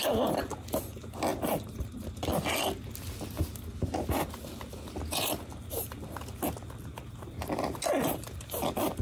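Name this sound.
goat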